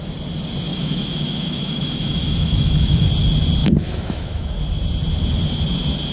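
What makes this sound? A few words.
rifle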